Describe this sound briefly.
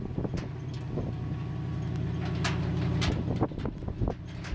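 1967 Chevrolet C50 grain truck's gasoline engine pulling away under load.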